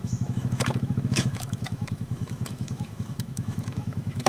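Metal tongs clinking against a steel cooking pot a few times as boiled chicken feet are lifted out, the sharpest clink near the end. Under it a small engine runs steadily with an even low pulse.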